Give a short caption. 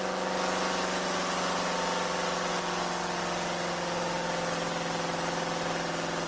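Race-built 462 cubic inch Pontiac V8 with three two-barrel carburetors running on an engine dyno.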